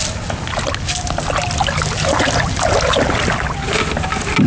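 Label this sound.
cast net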